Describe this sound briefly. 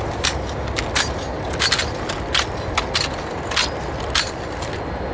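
Rifle drill: a squad's hands slap and snap their wooden-stocked rifles through the manual of arms, making a string of sharp smacks and clacks.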